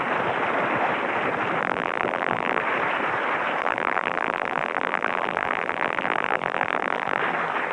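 Theatre audience applauding, a dense steady clatter of many hands that thins out and dies away near the end.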